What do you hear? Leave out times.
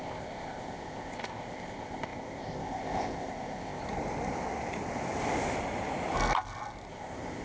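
Sea surf washing and breaking against coastal rocks as a steady rush of noise.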